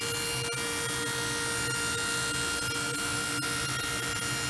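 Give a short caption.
Table saw with a stacked dado blade running steadily and cutting a dado across black walnut, a loud rushing noise with a steady whine over it.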